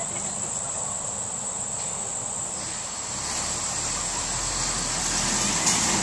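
Steady high-pitched insect chorus droning in a summer field. A broader noise with a low rumble gradually builds through the second half.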